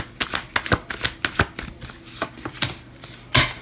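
A deck of oracle cards being shuffled by hand: a run of quick, uneven card flicks, about three or four a second, then one louder slap of a card on the table near the end.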